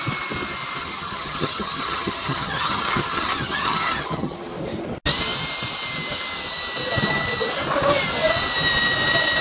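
Handheld electric drill boring holes through a pine brace into a wooden base: a steady motor whine in two long runs, broken off abruptly about halfway, its pitch sagging and recovering a few times as the bit loads in the wood.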